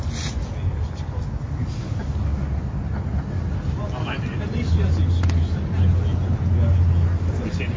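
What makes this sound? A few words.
crowd voices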